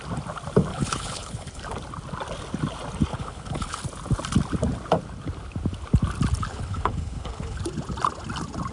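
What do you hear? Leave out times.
Canoe paddling: paddles dipping and dripping in the water, with irregular sharp knocks.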